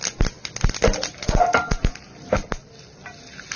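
Sesame and mustard seeds popping and crackling in hot oil in a frying pan as a tempering, with many sharp pops for about three seconds. The pops then thin out to a softer sizzle as a spoon stirs the seeds.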